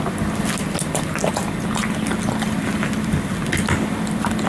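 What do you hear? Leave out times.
Welsh corgi gnawing and chewing a rawhide chew, with irregular crunches and clicks of teeth on the hide.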